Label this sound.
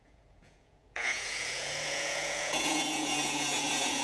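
angle grinder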